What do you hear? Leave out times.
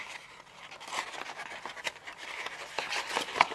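A large, pre-creased sheet of origami paper being folded by hand, rustling and crinkling continuously with many sharp crackles as the creases are pushed and pinched together.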